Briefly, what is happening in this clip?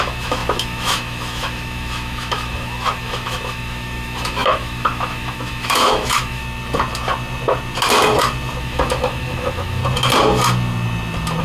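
Hand stapler driving staples through a sheet of milk-jug HDPE into a wooden frame.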